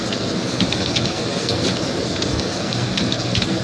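Computer keyboard keys clicking irregularly as a name is typed into a form, over a steady background hiss and faint hum.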